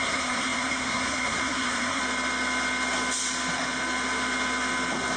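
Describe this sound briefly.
Steady mechanical drone with several held tones over a low hum, from the equipment powering a MiG-29's landing-gear swing test.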